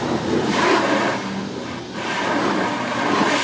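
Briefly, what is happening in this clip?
Water from a car-wash spray wand hitting the windshield and body of the car, heard from inside the cabin as a loud hissing rush that swells and dips as the spray sweeps across.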